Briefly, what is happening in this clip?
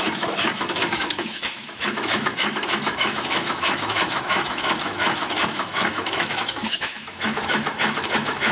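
5 HP Galloway round-rod hit-and-miss single-cylinder engine running.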